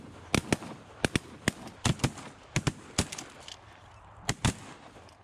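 Several shotguns firing in a rapid, ragged volley: a dozen or so blasts spread over about five seconds. The sound then fades out.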